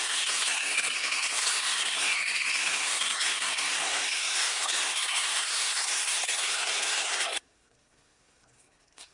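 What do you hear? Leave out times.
McCulloch chainsaw with a 12-inch bar, pressed into a log by a long lever arm, cutting wood: a loud, steady cutting noise with a faint wavering whine.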